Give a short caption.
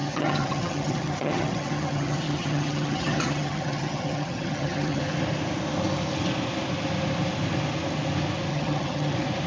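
Marinated chicken pieces frying in hot butter in a steel saucepan: a steady sizzle.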